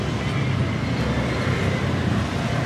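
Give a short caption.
Street traffic noise: a steady wash of passing vehicles with engines running underneath.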